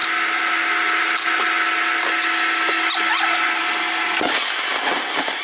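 MIG welder arc crackling and hissing while welding the clutch pedal bracket, over a steady hum. It becomes louder and hissier about four seconds in.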